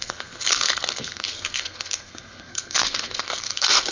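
Plastic packaging and trading cards crinkling and rustling as they are handled, with scattered light clicks and one sharper snap about three seconds in.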